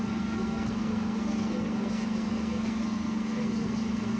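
Steady low machine hum at one even pitch, unchanging throughout.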